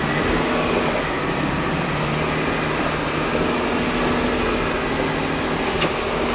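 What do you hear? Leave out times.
A vehicle driving slowly along a dirt trail: steady engine running with tyre and road noise, its pitch drifting slightly as it goes.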